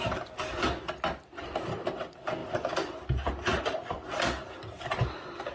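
Irregular clicks, knocks and rattles of a metal computer power supply unit being shifted about inside a desktop PC case, and its wiring connector being worked at on the motherboard.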